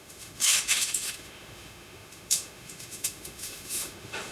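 Dry onion skin being peeled off with a knife: scattered crisp crackles and scrapes, the loudest about half a second in and another sharp one about two and a half seconds in, with a few small clicks near the end.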